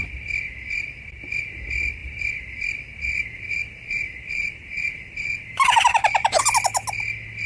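Cricket chirping steadily, about two chirps a second. About five and a half seconds in, a loud burst of rapid squirrel chattering lasts about a second and a half.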